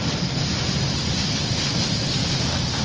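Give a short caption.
KiwiRail coal train's container wagons rolling past close by: a steady, loud rumble of steel wheels on the rails, with a few clicks over rail joints, just after the DFT-class diesel locomotive has gone by.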